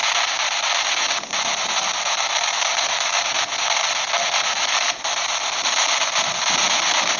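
Spirit box (ghost box) sweeping through radio frequencies: a steady hiss of radio static, chopped by quick clicks and flickers as it scans.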